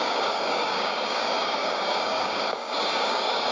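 Steady loud hiss of static from a Sony ICF-2001D shortwave receiver's speaker, tuned to a frequency with no station on it, with a brief dip about two and a half seconds in.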